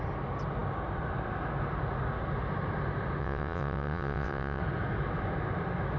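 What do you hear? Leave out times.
Airbus A330-243's two Rolls-Royce Trent 772B turbofans running at low taxi power, a steady hum that grows slightly louder as the airliner comes closer.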